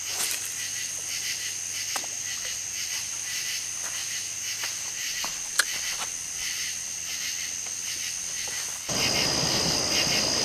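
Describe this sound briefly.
Night insects calling in a steady high-pitched chorus, with a few faint clicks and taps.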